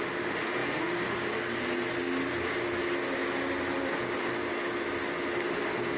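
Beam moving-head stage lights running: a steady whir of their cooling fans with a constant low hum, the pitch wavering slightly about one and a half seconds in.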